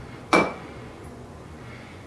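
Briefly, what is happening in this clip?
Liquid solvent poured from a plastic jug through a plastic funnel into a glass conical flask, a faint steady pouring.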